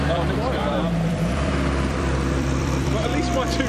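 Seven-style kit car's engine held at steady revs while one rear wheel spins in place on grass, a one-wheel peel. Voices chatter and laugh over it.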